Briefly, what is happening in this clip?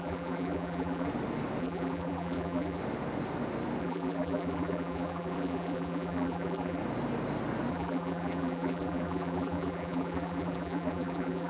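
Amtrak Superliner passenger train pulling slowly out of the station: a steady drone with a constant low hum.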